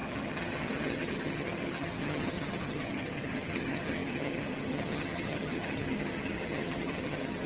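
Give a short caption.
Norfolk Southern mixed freight train rolling past: a loud, steady rumble and rattle of boxcars and lumber flatcars running on the rails.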